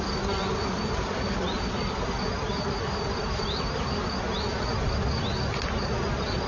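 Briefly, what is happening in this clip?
Honeybees buzzing at the entrance of a Warré hive: a steady hum of many bees flying in and out, with a steady high pulsing tone above it and a few faint sharp clicks.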